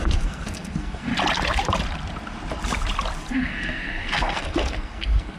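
Shallow water splashing and sloshing as a wader moves and works with his hands at a boat's side, with a few light knocks.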